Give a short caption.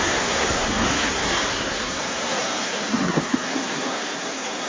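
Rushing whitewater of river rapids, a steady hiss of moving water heard from water level.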